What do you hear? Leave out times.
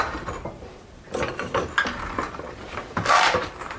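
Socket ratchet clicking in short irregular runs, with metal clinks, as bolts are worked off the bevel gear of a Caterpillar D4 bulldozer's steering clutch assembly.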